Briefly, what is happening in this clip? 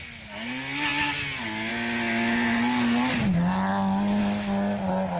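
Small hatchback rally car's engine revving hard as it approaches through snow and slush, growing louder, with the rush of tyres throwing up slush.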